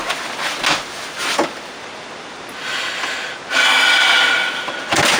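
An interior door being opened: a couple of sharp clicks, a drawn-out rasping sound about halfway through, then a quick run of clicks and knocks from the latch and handle near the end.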